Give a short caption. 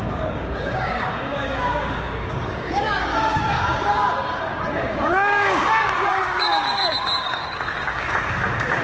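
Youth basketball game in an echoing gym.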